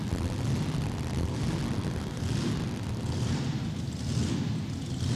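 Mini rod pulling tractor's engine running with a loud, deep, steady rumble.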